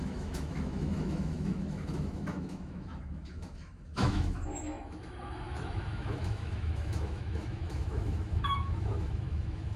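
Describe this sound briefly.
Otis traction elevator ride.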